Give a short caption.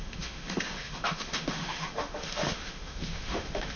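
Footsteps scuffing and crunching over litter and cans on a tunnel floor while someone moves along crouched, with irregular clicks and crackles.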